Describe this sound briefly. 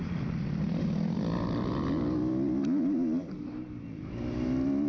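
2012 Kawasaki KX250F's single-cylinder four-stroke engine heard onboard at speed, revving up and down through the gears as it is ridden round a motocross track.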